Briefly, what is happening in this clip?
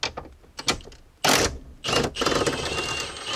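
Cordless impact wrench spinning off 13 mm nuts: a few short bursts.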